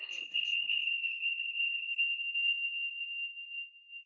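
A steady, high-pitched ringing tone on the video-call audio, like audio feedback. It sets in under the last words of speech, holds on one pitch, and fades near the end into short blips.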